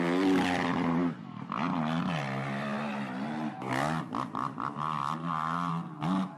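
Dirt bike engine revving hard, its pitch climbing and falling with the throttle, with short drops in level about a second in and again near the end.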